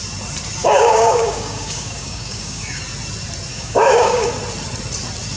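Two loud animal calls about three seconds apart, each lasting about half a second and falling in pitch.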